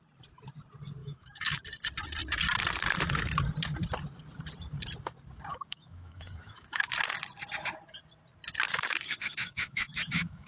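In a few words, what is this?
spray paint can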